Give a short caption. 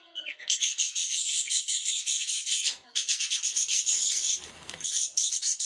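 A flock of budgerigars chattering.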